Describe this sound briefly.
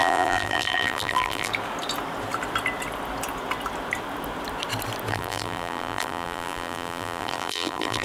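Dishes and metal utensils clinking and tapping in scattered bursts, with short ringing chinks.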